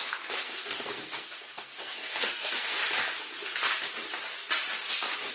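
Hands rummaging through a shipping box: continuous rustling with many scattered clicks and knocks.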